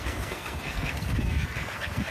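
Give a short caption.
A large flock of mallards quacking in a dense, continuous chorus.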